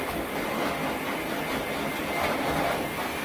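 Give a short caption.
Hose-type pet blow dryer with a lower-flow nozzle blowing air over a wet dog's coat: a loud, steady rushing hiss that swells now and then.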